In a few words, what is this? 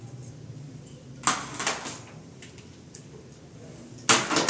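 dishes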